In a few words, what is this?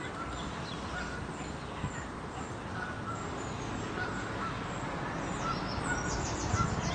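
goose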